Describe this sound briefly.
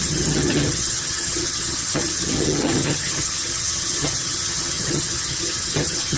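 Kitchen sink tap running steadily while hands are washed under it, with a few faint knocks.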